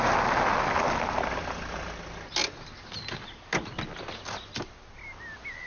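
A Mercedes-Benz W123 coupé pulls up on a gravel drive. A rushing noise of tyres and engine fades over the first two seconds as the car comes to a stop. Several sharp clicks and knocks follow as the car's doors are unlatched and opened.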